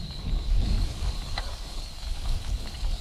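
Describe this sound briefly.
Seasoned trout fillets frying in a deep pot of hot peanut oil, a faint steady sizzle, under gusty wind rumbling on the microphone, which is the loudest sound.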